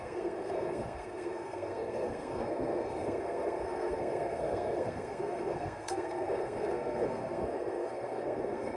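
Steady rushing noise of wind and tyres on a moving bicycle, with a sharp click about six seconds in and another near the end.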